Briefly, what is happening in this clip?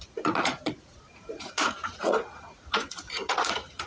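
Irregular small clicks, taps and rustles of hands handling wires, plug connectors and plastic circuit-board parts.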